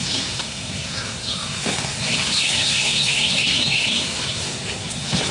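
A small bird twittering, a quick run of high chirps lasting about two seconds, with a single sharp knock just before it over a steady background hiss.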